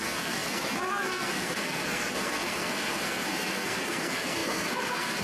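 Steady rush of water pouring from wall fountains into a swimming pool, with a faint voice briefly about half a second in and again near the end.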